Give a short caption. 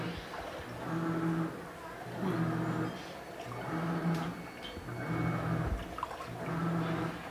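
Panasonic 6.5 kg top-loading automatic washing machine in its wash cycle.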